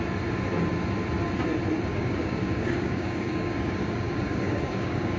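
Steady mechanical drone with a constant hum through it, from machinery running nearby, and a faint knock about two and a half seconds in.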